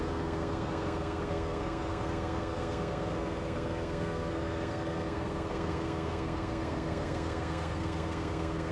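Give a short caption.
Steady drone of a light aircraft's engine and propeller in level flight, heard inside the cabin with the rush of air over the airframe.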